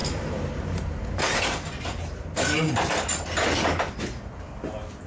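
Scattered clatter and knocks of things being handled, the loudest about a second in, over a low hum that fades out near the end.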